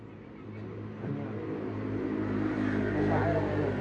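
A motor vehicle's engine running with a steady hum that grows louder over about three seconds, then eases slightly near the end.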